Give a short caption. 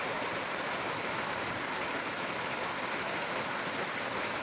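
Hailstorm with heavy rain pelting a paved street and square: a loud, dense, steady hiss of falling hailstones and rain.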